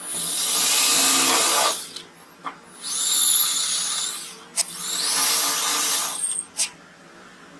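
Electric drill with a twist bit boring into a wooden block, running in three bursts of about a second and a half each, with short clicks between the bursts.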